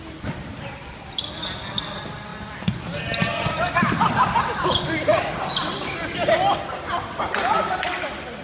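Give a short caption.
A basketball being dribbled, thumping repeatedly on a hardwood gym floor, with sneakers squeaking briefly and often as players run the court.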